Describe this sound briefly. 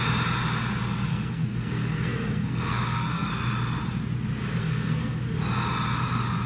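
A woman breathing slowly and audibly in long breaths, one after another, with a steady low hum underneath.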